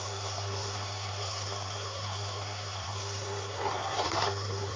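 Fellow Ode flat-burr coffee grinder's motor running on with the burrs nearly empty after the beans are ground, a steady hum that turns briefly louder and grittier about four seconds in. It keeps going because it still senses resistance from coffee retained in the burrs, and has not yet switched itself off.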